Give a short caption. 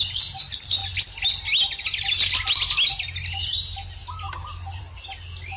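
Birds calling in a dense chorus.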